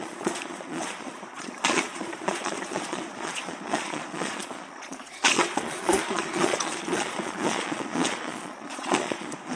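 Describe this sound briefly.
A wooden plunger pushed up and down in a tall churn of milk, splashing and sloshing stroke after stroke as the milk is hand-churned to separate the butter.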